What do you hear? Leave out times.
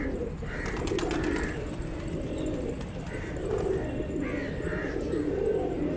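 A flock of fancy domestic pigeons cooing continuously, many birds overlapping.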